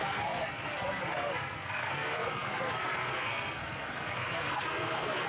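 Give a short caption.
Busy street market ambience: background voices talking over the steady noise of motor traffic.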